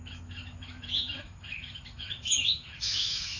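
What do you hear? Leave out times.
Red-whiskered bulbul singing: rapid runs of short chirping notes, broken by about a dozen loud, harsh bursts spread irregularly through.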